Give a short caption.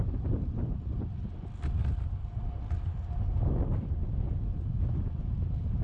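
Wind buffeting the microphone of a camera on a moving bicycle, a steady low rumble.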